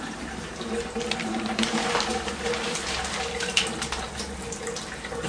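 Bathtub tap running, water trickling and spattering into the tub with many small irregular drips, and a single knock near the end.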